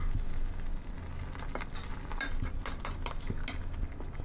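Wooden spatula stirring potato starch into napa cabbage and spinach in a stainless steel saucepan. The spatula knocks against the pan several times from about two seconds in.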